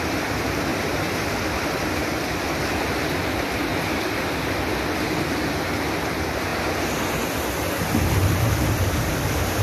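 Fast-flowing floodwater rushing over a road, a steady even rush of water. A deeper low rumble joins it about eight seconds in.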